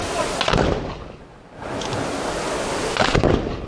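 Aerial firework shells bursting: a quick cluster of sharp bangs about half a second in and another a little past three seconds, with a steady hiss between them.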